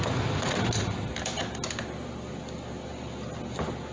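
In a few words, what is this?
metal tool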